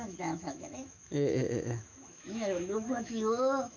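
An elderly woman crying as she speaks, her voice breaking into wavering, sobbing wails in three bursts, the longest near the end. A steady high-pitched cricket trill sounds underneath.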